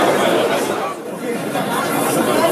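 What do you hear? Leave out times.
Many voices of a crowd murmuring indistinctly.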